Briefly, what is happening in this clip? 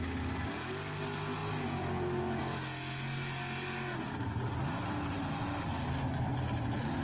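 Mega truck engine revving hard under load.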